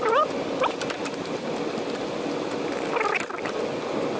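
Puppies yipping and whining in short rising calls, a few near the start and a cluster about three seconds in, with scattered sharp clicks from a socket wrench on the hub bolts.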